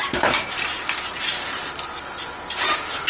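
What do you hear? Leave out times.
Ears of fresh corn in the husk being handled, with rustling husks and a few sharp clicks.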